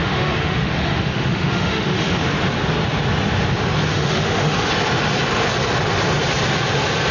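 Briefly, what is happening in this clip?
Turbofan engines of Embraer regional jets running loud and steady at close range, a whine over a deep rumble.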